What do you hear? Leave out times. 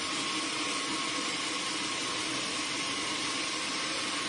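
Band sawmill running steadily, its motor and spinning band blade making a constant mechanical hum and hiss.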